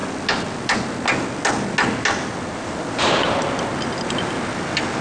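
Sharp metallic clicks, about three a second for a couple of seconds, from a hand tool tightening the bolt of a masonry expansion anchor. A short scraping rush follows about three seconds in, then a few faint ticks.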